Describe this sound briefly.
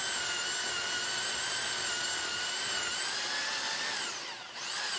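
Small corded electric chainsaw starting up and cutting through a thick log, its motor whine sagging and wavering in pitch under load.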